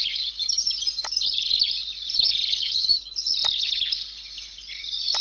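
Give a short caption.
A dense chorus of many small birds chirping continuously, a high twittering, with a few sharp clicks scattered through it.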